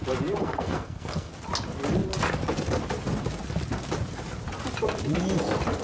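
Sheep scrambling in a pen while a ram is being caught: repeated knocks and scuffles of hooves and bodies against the wooden trough and fence, with low cooing calls mixed in.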